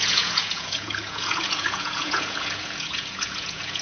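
Water from an AEG 50750 dishwasher's drain hose gushing and splashing into a sink during the drain cycle, with a low steady hum underneath.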